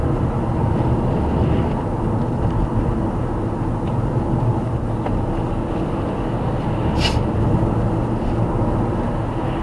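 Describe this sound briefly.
Steady road and tyre noise with engine hum, heard from inside a car cabin driving at highway speed.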